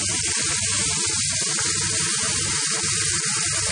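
Raw potato slices deep-frying in very hot oil in a wok, a steady sizzling hiss as more slices are slipped in one by one.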